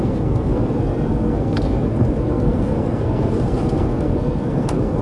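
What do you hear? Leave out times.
A car driving along a highway: steady road and wind noise heard inside the vehicle.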